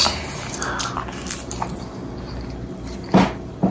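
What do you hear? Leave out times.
Close-miked chewing and biting of pizza crust: soft mouth sounds broken by scattered short crunchy clicks.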